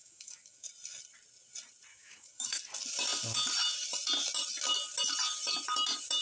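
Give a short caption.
Perforated metal spatula stirring and scraping curry leaves, onions and tomato around a pan.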